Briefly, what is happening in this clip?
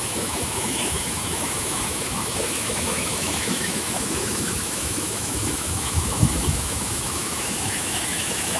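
Water gushing from several large pump outlet pipes and splashing into a churning concrete channel, a steady rushing sound.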